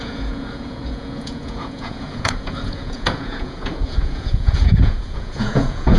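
Handling noise from a hand-held camera being carried: two sharp clicks, then low thumps and rustling that grow louder near the end as the camera is moved.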